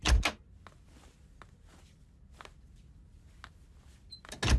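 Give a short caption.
A wooden room door thumping and a few faint footsteps on a hard floor. There are three solid knocks.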